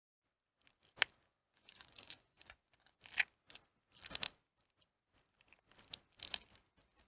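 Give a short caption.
Soaked, mushy bar soap being squeezed and broken apart by hand into flakes: a string of short, irregular crumbling sounds with quiet gaps between.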